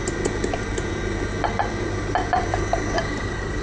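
Glass bowl clinking against the steel bowl of a stand mixer about seven times in the second half as ground almonds are tipped and tapped out into it, over the steady whine of the mixer running on low speed.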